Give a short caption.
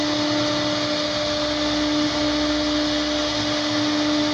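CNC router spindle running at constant speed with a steady high hum, its bit cutting a decorative engraving into a wooden door panel with a continuous hiss.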